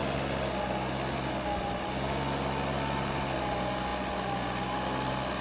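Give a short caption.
Kubota farm tractor's diesel engine running hard under load as it churns through deep paddy mud, its pitch rising and falling.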